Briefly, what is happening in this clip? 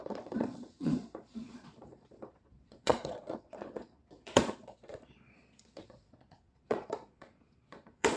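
Scissors snipping the thin ties that hold a plastic toy dinosaur in its cardboard window box, with crinkling and rustling of the packaging.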